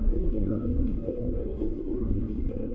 National Museum and House of Culture, Kivukoni, Dar es Salaam, Tanzania - Kalimba practice in the garden of the national museum
Two days before their big concert at the national museum and house of culture in Dar es Salaam, the Lumumba Dance and Theater group was practicing in the main auditorium. This recording was taken from outside, in the garden, hanging out near the massive Ficus tree that stands there. Because of the tropical climate, the walls to the auditorium are not air-tight and are made of a lacing of bricks which let out the nice sounds of this Kalimba player practicing his piece.
19 October 2016